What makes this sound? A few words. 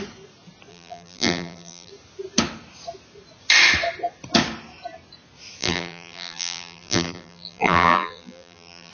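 snare drum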